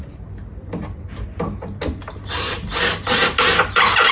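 Cordless drill driving short screws into pallet wood in a few short bursts, the loudest just before the end.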